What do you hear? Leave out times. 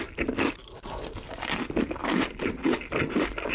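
Close-miked crunching and chewing of deep-fried menbosha (shrimp toast).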